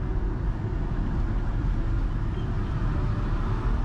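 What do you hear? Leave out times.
Car driving through city traffic: a steady low rumble of engine and road noise.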